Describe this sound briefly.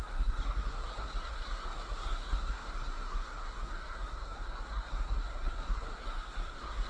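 Whitewater river rushing over rocks and around a kayak, a steady wash of water noise with a low rumble on the microphone.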